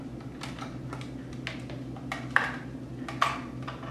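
Irregular light clicks and knocks of kitchen utensils against a mixing bowl on a stone counter, a dozen or so in a few seconds, over a low steady hum.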